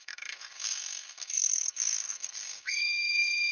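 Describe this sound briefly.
Hand woodworking sounds of wooden parts being handled and worked: a run of short scraping and rubbing strokes.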